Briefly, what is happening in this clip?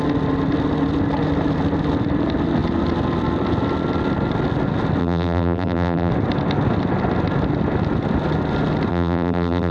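Arctic Cat Wildcat 1000's big V-twin engine running under way, its pitch rising and falling as the speed changes.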